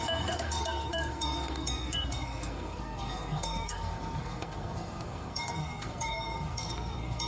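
Cowbells on grazing cattle clanking irregularly: sharp metallic strikes that ring on briefly. The clanking is thicker at the start, thins in the middle and picks up again later.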